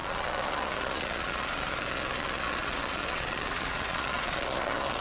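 Vehicle engine running steadily close by, a low rumble under a wash of noise, with a thin high whine that stops about four seconds in.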